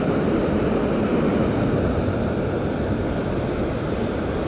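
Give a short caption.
Steady rushing of moving water, a constant even noise strongest in the low and middle range.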